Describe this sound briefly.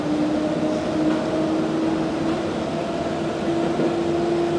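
EN57 electric multiple unit heard from inside the passenger car while running: a steady rolling rumble with the traction-motor whine slowly rising in pitch as the train gains speed.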